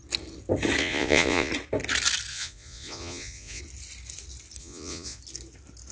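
Eggshells crushed by hand over newly planted chive seedlings, crunching and crackling for about two seconds, then lighter rustling.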